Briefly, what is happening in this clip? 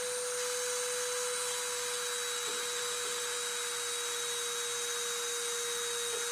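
A Dremel rotary tool runs steadily at 30,000 RPM as a mini-mill spindle, giving a steady whine. Its collet spins a sterling silver wire pressed against an aluminium oxide ceramic plate as friction-surfacing deposition begins.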